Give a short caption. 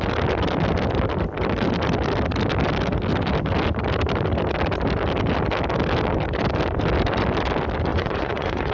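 Steady wind rushing on the microphone aboard a moving river boat, over the low running of the boat's engine and water along the hull.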